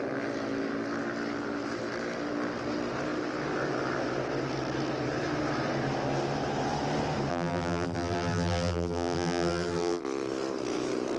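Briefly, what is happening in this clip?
Speedway motorcycle engines running hard and revving, their pitch rising and falling, with the sound changing abruptly a few times.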